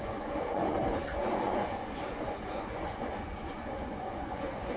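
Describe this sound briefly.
Hankyu commuter train running at speed, heard from inside the carriage: a steady rumble of wheels on rails with faint clicking over the track.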